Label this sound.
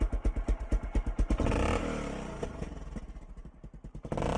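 motorcycle engine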